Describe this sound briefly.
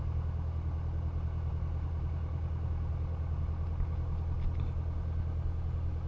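Single-engine Socata TB-9 Tampico's four-cylinder Lycoming piston engine idling with a steady low drone, heard from inside the cockpit during the rollout after landing.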